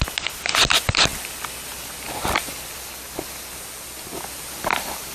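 A handful of sharp knocks and scrapes, the loudest a quick cluster about half a second in, with a few single ones scattered after it.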